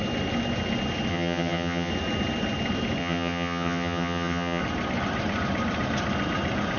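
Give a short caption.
XY-GU-20A box-drawing facial tissue folding machine running at speed: a loud, steady, rapid mechanical clatter of its folding rolls and drive.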